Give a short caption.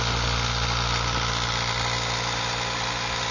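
3D-printed pulse motor.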